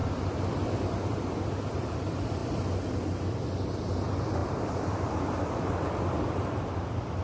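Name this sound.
ocean waves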